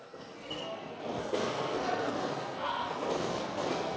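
Thuds of wrestlers' bodies hitting the ring canvas, a few impacts from about one and a half seconds in, over a crowd shouting and cheering.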